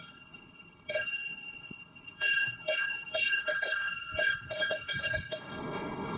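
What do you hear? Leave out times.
A cowbell on a grazing cow clanking irregularly, each strike ringing briefly.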